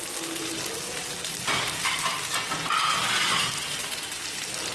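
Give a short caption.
Duck wing pieces sizzling in a fish-sauce and garlic glaze in a nonstick frying pan, a steady fine crackle from the pan's remaining heat with the hob just switched off.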